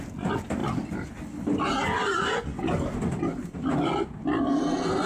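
Pigs squealing loudly, with two long squeals about one and a half and four and a half seconds in and shorter cries between.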